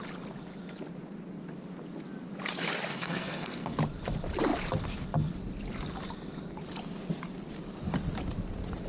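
A landing net holding a freshly caught cod is lifted out of the sea into a kayak: a cluster of splashes and sharp knocks comes between about two and a half and five and a half seconds in, over a steady wash of water.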